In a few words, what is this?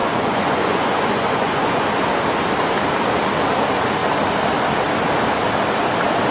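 rushing water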